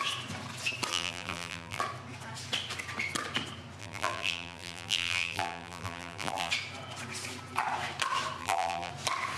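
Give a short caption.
Pickleball paddles hitting a hard plastic ball in a long rally: many sharp pops, going back and forth over the net.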